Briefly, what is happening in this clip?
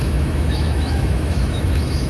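Outdoor ambience.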